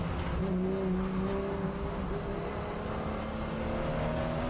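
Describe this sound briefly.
BMW E36 M3's 3.2-litre straight-six engine heard on board at full throttle, revving up through the gears.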